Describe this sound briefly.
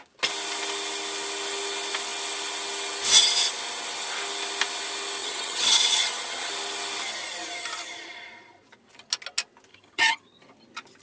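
MiniMax sliding-table circular saw switched on and running steadily, with a few short louder moments as the blade cuts through a wooden board.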